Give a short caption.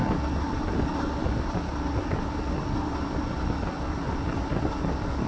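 Steady wind noise rushing over the camera microphone of a Royal Enfield Shotgun 650 under way, over the drone of its 648 cc parallel-twin engine pulling in top gear up a long hill.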